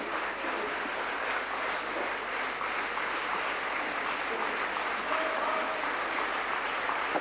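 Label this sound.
audience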